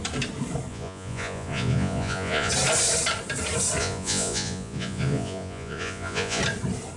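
Long metal ladle stirring and scraping in a large aluminium cooking pot, with repeated clinks and scrapes against the pot, thickest in the middle of the stretch.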